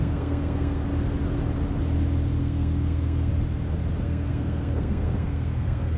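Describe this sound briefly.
Boat outboard motor running steadily.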